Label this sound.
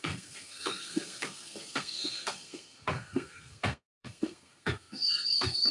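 football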